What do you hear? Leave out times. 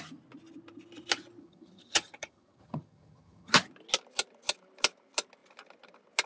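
Chef's knife chopping a bell pepper into cubes on a wooden chopping board: sharp, irregular knocks of the blade striking the board, some in quick runs of several strikes.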